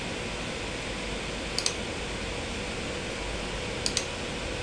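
Two computer mouse clicks, each a quick double tick, one a little under two seconds in and one about four seconds in, over a steady faint hiss.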